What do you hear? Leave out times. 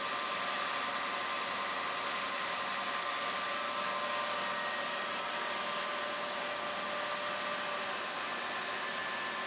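Okamoto IGM-15NC CNC internal grinder running with coolant spraying inside its enclosure: a steady high whine with several held tones over an even hiss.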